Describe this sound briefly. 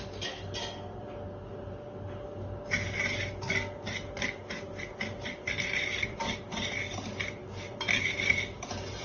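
Metal wire whisk beating egg yolks and sugar in a glass bowl, its wires rapidly clicking and scraping against the glass. A few separate taps come first.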